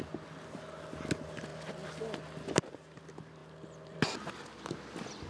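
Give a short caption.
Football kicks on a grass pitch.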